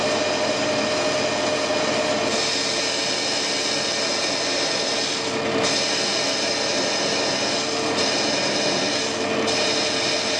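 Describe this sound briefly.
Metal lathe turning down a steel shaft.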